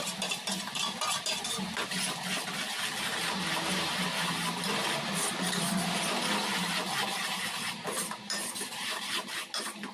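A steel ladle stirring thick gravy in a pot, with irregular clinks and scrapes of metal against the pot's rim and sides, thinning out near the end.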